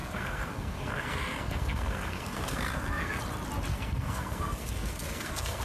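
A flock of water birds calling: short harsh squawks about once a second, over a steady low rumble.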